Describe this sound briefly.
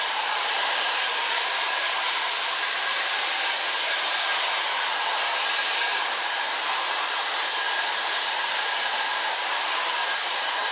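Hair dryer running steadily, drying freshly dabbed-on leather colourant: an even rush of air with a thin steady whine in it.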